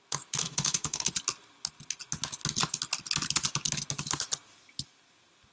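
Typing on a computer keyboard: a quick run of keystrokes with a short pause about one and a half seconds in, then a single mouse click about four and a half seconds in.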